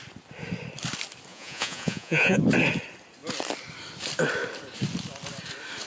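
Footsteps on dry leaf litter and twigs in woodland: an uneven run of crunches and rustles while walking, loudest about halfway through.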